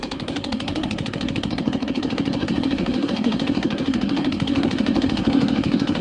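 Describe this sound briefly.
Generator engine starting up and running.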